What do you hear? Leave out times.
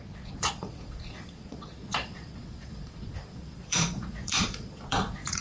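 Fork and knife clicking against a plate while cutting into an omelette: a few separate sharp clicks.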